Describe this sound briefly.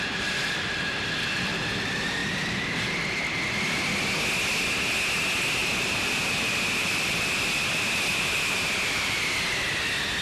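F-15E Strike Eagle's twin jet engines whining steadily while it taxis.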